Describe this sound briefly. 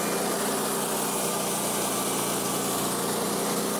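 Wood-Mizer LX150 portable bandsaw mill running steadily, its engine under load as the band blade cuts through a white pine log.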